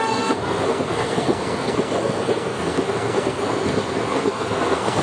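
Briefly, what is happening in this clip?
Running noise of a moving train heard from inside the carriage, its wheels clattering over the rails.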